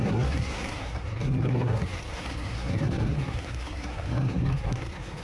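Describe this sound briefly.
Heavy rain and hail drumming on a car's roof and windscreen, heard from inside the cabin.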